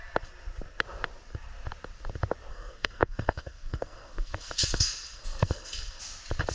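Footsteps with scattered irregular clicks and knocks, and a brief burst of rustling about four and a half seconds in.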